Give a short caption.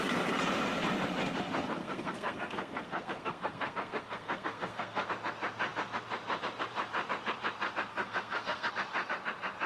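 BR Standard Class 5 4-6-0 steam locomotive 73082 passing with its train: a rapid, steady beat of exhaust and carriage wheels clicking over the rail joints.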